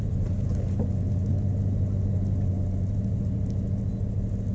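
Engine running steadily with a low hum and rumble.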